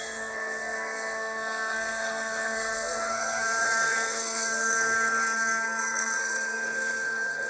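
Radio-controlled Bell 206 LongRanger scale helicopter on Thunder Tiger Raptor 50 mechanics, its glow-fuel engine running with a high, steady whine under the rotor hum as it hovers low. The sound swells a little about halfway through, with small shifts in pitch.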